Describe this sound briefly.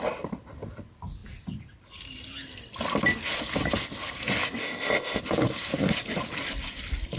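Water splashing and running.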